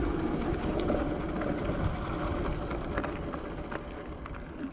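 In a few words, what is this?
vehicle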